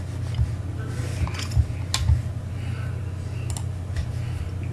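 A few faint, scattered clicks from a computer mouse, over a steady low hum.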